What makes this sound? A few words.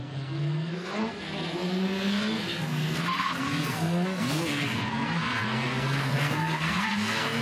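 drifting car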